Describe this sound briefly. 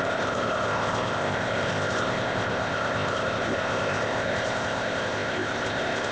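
1980 Johnson 15 hp two-stroke twin outboard running on a test run.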